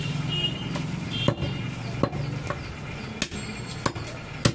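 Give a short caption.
Butcher's cleaver chopping goat meat and bone on a wooden log chopping block.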